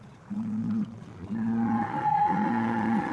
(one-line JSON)
{"title": "Arivaca Desert (Arizona) - Cows’ choir around a pound in the desert", "date": "2021-08-16 12:00:00", "description": "Cattle is drinking and swimming while it’s hot in the desert of Arizona, in the area of Arivaca.\nRecorded by a Sound Devices MixPre6\nWith a ORTF Schoeps Setup CCM4 x 2 in a windscreen by Cinela\nSound Ref: AZ210816T001\nRecorded on 16th of August 2021\nGPS: 31.661166, -111.165792", "latitude": "31.66", "longitude": "-111.17", "altitude": "1120", "timezone": "America/Phoenix"}